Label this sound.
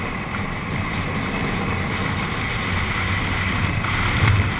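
gravity cart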